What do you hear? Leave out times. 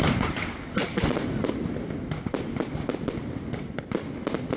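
Fireworks display: a dense, continuous run of sharp bangs and crackling as aerial shells and rising comets burst overhead, with a low rumble under it.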